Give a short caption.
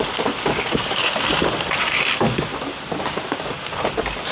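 Heavy rain pattering on a camping shelter, thick with scattered small clicks and crackles.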